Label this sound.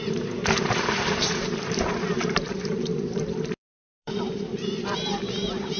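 monkey calls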